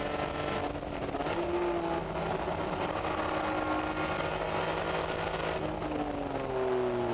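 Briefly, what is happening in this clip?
Heard from inside the cabin, the straight-six engine of a BMW Z3 Coupe race car runs hard at speed.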